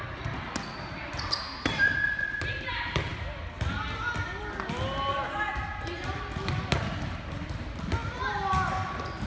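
Volleyballs being hit and bouncing on a gym floor: irregular sharp smacks and thuds, with several voices talking in the background.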